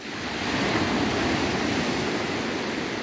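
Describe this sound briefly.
Small Mediterranean waves breaking and washing up a sandy beach.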